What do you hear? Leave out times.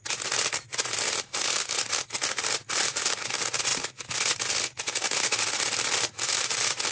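A plastic 3x3 speed cube turned rapidly by hand, its layers rasping and clicking in a continuous, uneven stream broken by brief pauses. It is being scrambled to spread freshly applied Maru lube evenly through the mechanism.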